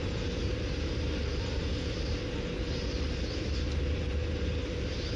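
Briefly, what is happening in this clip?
Queensland Rail Tilt Train standing at the platform with its onboard equipment running: a steady low rumble with a constant mid-pitched hum.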